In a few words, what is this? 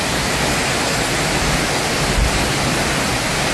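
footsteps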